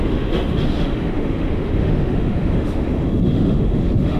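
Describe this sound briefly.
Wind buffeting an action camera's microphone during a tandem paraglider flight: a loud, steady, low rumble without pauses.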